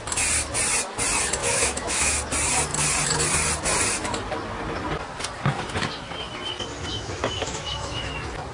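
Aerosol can of clear coat spraying in quick short bursts, about three a second, stopping about four seconds in. After that come a few sharp light knocks of wooden parts being handled.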